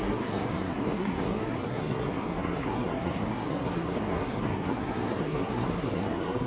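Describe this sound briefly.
Barachukki Falls on the Kaveri river in high flow: the loud, steady rush of a large waterfall.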